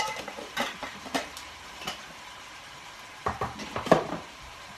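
Kitchen clatter: a few sharp knocks and clinks of a container and spoon, then a louder cluster of metal clanks about three and a half seconds in as the stainless steel pot is handled. Faint sizzling of minced pork frying in the pan runs underneath.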